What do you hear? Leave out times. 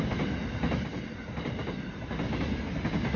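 An empty grain train passing close by.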